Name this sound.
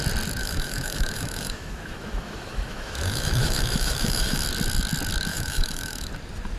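fishing reel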